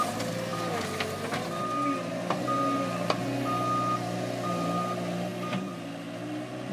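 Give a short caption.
Cat 262C skid steer's diesel engine working under load.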